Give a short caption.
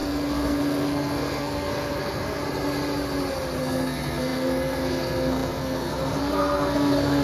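Liebherr PR 746 crawler dozer running under load as it pushes earth, a steady engine-and-drive whine with track noise.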